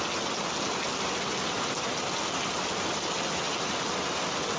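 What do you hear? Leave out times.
Steady rain falling: an even hiss of countless drops that holds at the same strength throughout, with no pauses.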